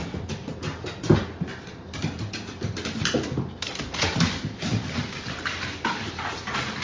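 A dog going up wooden stairs, its claws and paws clicking and tapping on the treads in quick, irregular steps.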